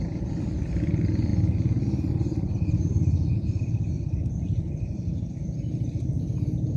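Outdoor river-bank ambience: a steady low rumble, with insects shrilling faintly and continuously in the background.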